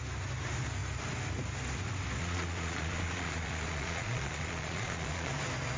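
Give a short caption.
Loud, steady low rumble on the open deck of the passenger ship KM Gunung Dempo: wind buffeting the microphone together with the ship's machinery noise.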